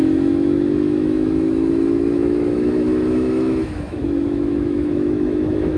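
Motorcycle engine running at speed, its note rising slowly as it pulls, with a short drop about three and a half seconds in, typical of a gear change, before it picks up again; wind rush on the microphone underneath.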